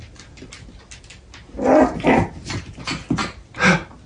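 Puppies at play making small growls and yips in short bursts, starting about two seconds in and coming again near the end.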